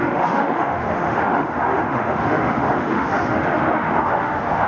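MiG-29 fighter's twin RD-33 turbofan jet engines in display flight overhead: a loud, steady jet noise.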